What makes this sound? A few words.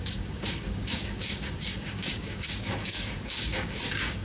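pastel pencil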